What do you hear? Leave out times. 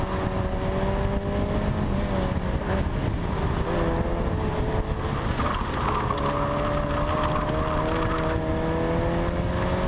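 1992 Mazda Miata's 1.6-litre four-cylinder engine run hard through an autocross course, its pitch rising and falling again and again with throttle and gear changes. Tyres squeal at times through the turns.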